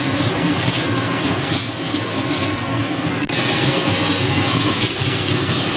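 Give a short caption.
Chopped okra frying in hot oil in a kadhai: a steady sizzle, with a spatula scraping and clattering against the pan as it is stirred.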